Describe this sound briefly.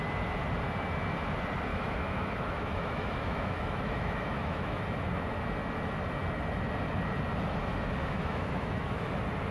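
Ferry Mecklenburg-Vorpommern's engines and propellers running as it berths stern-first, a steady drone with churning propeller wash and a faint high whine.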